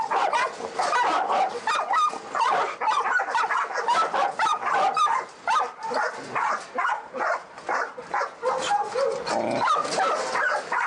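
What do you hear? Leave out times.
Young pit bull–pointer cross dog barking and yelping aggressively in a rapid, unbroken string.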